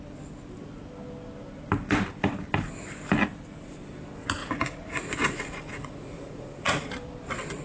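A knife and cake server clicking and tapping against a ridged glass serving platter while a chocolate cake is cut into slices: a scatter of short, sharp clicks starting about one and a half seconds in, after near silence.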